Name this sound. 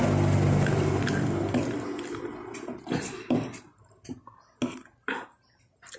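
chewing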